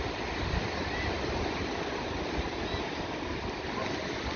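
Small waves breaking and washing up a sandy beach, a steady surf hiss, with a few faint distant shouts from bathers now and then.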